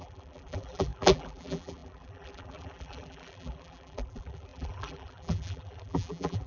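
Knocks and taps of a windshield privacy shade being fitted into a van's cab, with one sharp knock about half a second in as the loudest and a run of lighter taps near the end.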